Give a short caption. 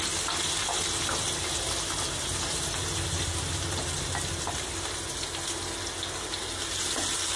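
Mustard seeds starting to pop in hot oil in a non-stick pan, scattered sharp crackles over a low steady hum.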